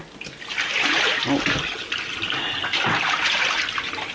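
Soapy wash water poured out of a plastic bowl into a kitchen sink, splashing and trickling toward the drain for about three seconds, swelling briefly near the end before it tails off.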